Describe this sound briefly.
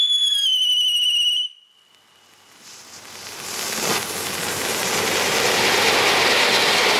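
Flashing Fireworks FF1158 Millennial Falcon plastic-ship ground firework burning: a shrill whistle falling in pitch.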